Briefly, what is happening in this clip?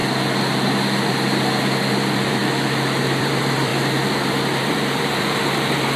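Surf washing steadily on the beach, with a steady low motor drone under it.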